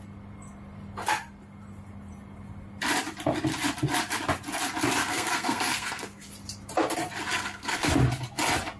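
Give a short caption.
Flour being scooped by hand from a plastic storage tub into a steel bowl.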